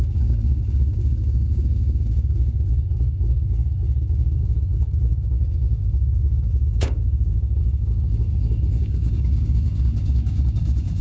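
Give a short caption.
Twin-turbo LS3 V8 of a 1971 Chevelle idling with a steady deep rumble.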